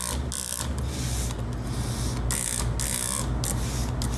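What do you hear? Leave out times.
Hand trigger spray bottle squirting a concrete-dissolving liquid onto cement-crusted glass: about ten short hissing sprays, coming in pairs and clusters.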